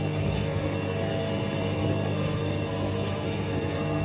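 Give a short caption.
Bosch Maxx 4 WFC 1200 front-loading washing machine spinning at its top spin speed of about 1200 rpm: the drive motor and drum give a loud, steady whine of several held tones over a rushing noise.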